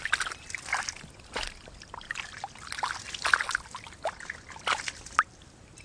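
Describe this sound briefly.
Fish splashing and wriggling in a shallow muddy pool of water: irregular bursts of sloshing and trickling with sharp little splashes, coming and going in clusters with quieter pauses between.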